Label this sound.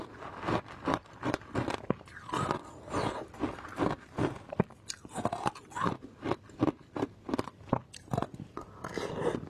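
ice crunching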